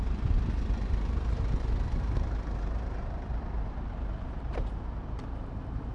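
Road traffic rumbling steadily, with two faint clicks about four and a half seconds in.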